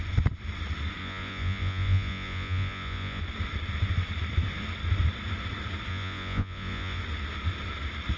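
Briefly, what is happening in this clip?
A bobsleigh running at speed on an ice track: a steady, loud rush of wind and steel runners on ice, broken by about seven short knocks as the sled jolts.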